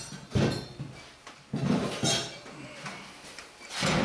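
A few separate metallic clinks and knocks, about four in all and spaced irregularly, with the loudest near the end: hard metal objects being handled and set down.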